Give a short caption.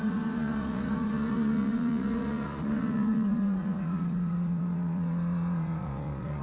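Honda Civic EK's naturally aspirated VTEC four-cylinder engine droning at a steady pitch while cruising at highway speed, heard from inside the car over road and tyre noise.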